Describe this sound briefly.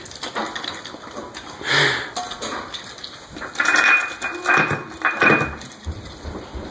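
Mallard drake pecking dry kibble off a tile floor and around a metal bowl: irregular clicks and rattles of bill on pellets, tile and bowl.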